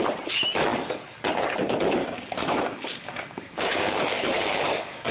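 Many aerial fireworks going off at once: a dense, loud run of overlapping bangs and crackles, easing off briefly about one and a half and three and a half seconds in before building again.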